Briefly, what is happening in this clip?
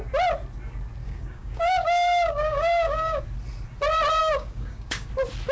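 A run of about nine loud, high-pitched squeaks, each rising and falling in pitch, some long and some short, in irregular clusters.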